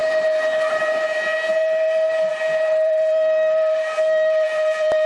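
Steam locomotive whistle sounding one long, steady blast at a constant pitch.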